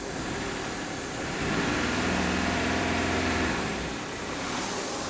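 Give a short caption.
Chrysler Sebring engine running and being revved up several times, an engine the owner calls blown and that is burning oil.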